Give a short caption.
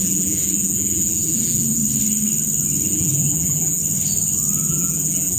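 Steady high-pitched drone of insects (crickets or cicadas) along the riverbank.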